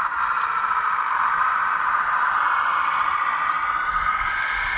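Small electric motor of a radio-controlled scale construction model running steadily with a high whine.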